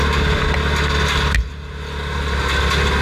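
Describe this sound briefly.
Diesel engine of a heavy machine running steadily, heard from inside its screened cab, with scattered knocks and clanks.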